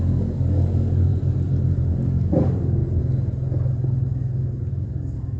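A steady low mechanical hum, like a running engine, fading slightly towards the end, with one brief higher sound about two seconds in.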